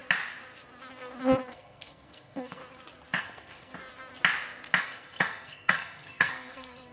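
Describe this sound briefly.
Chopsticks tapping against a leaf to knock salt and chili flakes onto raw pork.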